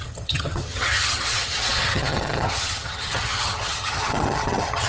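Paper pages of a large hardcover book being handled and turned: rustling and sliding paper in two spells, about a second in and again near four seconds.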